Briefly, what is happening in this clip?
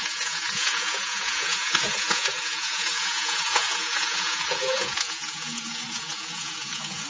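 Shishamo coated in potato starch sizzling as they shallow-fry in a little oil in a frying pan, browned on both sides and nearly done.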